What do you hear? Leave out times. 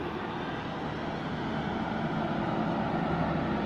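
Highway traffic: heavy trucks and buses passing on the road, their engines and tyres swelling louder as each goes by, with horns sounding at times.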